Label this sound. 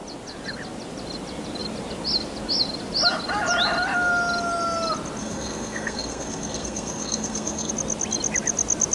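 rooster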